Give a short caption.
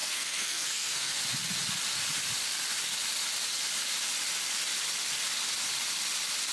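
Steady hiss of water spraying from a garden hose onto plants and wet ground.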